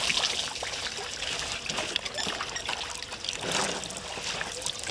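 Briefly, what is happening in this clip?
Water trickling and splashing as African elephants drink and wade at the water's edge, with irregular louder splashes.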